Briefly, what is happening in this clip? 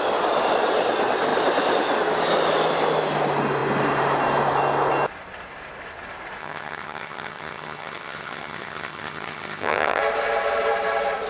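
High-speed steam-hauled passenger train: carriages rush past with loud wheel and rail noise, which cuts off suddenly.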